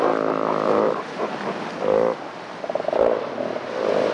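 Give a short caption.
Southern elephant seal bulls roaring in a fight.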